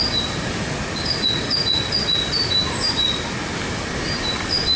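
A small songbird singing short two-note phrases, a higher note then a lower one repeated, in three runs: near the start, from about one to three seconds in, and near the end. A steady outdoor hiss lies underneath.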